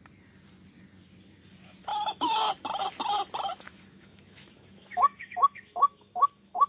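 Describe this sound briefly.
White-breasted waterhen calls.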